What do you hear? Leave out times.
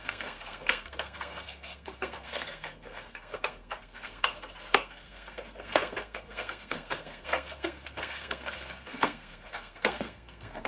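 Unpacking noises: polystyrene foam packing blocks squeaking and creaking as they are handled, and a plastic strap being worked off them, with irregular knocks, scrapes and plastic-wrap rustles.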